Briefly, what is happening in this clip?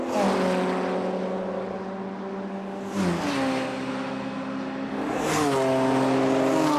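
Several track cars accelerating hard down the straight at full throttle, their engines pulling up through the gears; the engine note drops sharply at each of many upshifts, with sharp cracks at several of the shifts.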